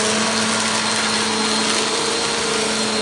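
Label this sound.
vacuum cleaner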